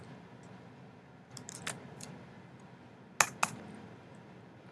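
Scattered key clicks on a computer keyboard, a few light ones followed by two sharper clicks in quick succession about two thirds of the way through, over faint room hiss.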